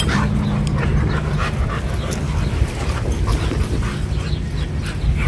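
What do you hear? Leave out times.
Several dogs playing and wrestling on grass, heard as scattered short scuffs and clicks over a steady low rumble.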